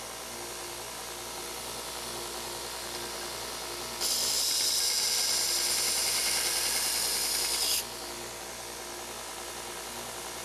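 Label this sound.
belt grinder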